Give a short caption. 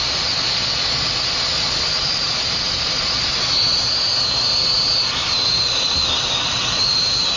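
Brazing torch flame hissing steadily as it heats a copper refrigerant line joint, with a steady high whistle over it that dips briefly a few times.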